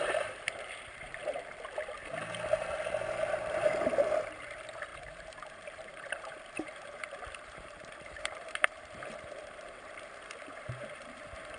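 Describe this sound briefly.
Muffled water noise heard underwater.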